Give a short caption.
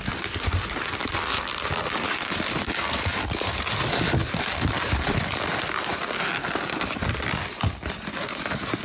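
Latex modelling balloon being twisted and squeezed by hand: a continuous run of rubber rubbing and squeaking, with many short sharp squeaks and creaks throughout.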